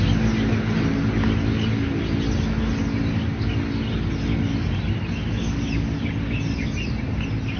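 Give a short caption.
A vehicle engine's low hum that slowly fades away, with many small birds chirping over it.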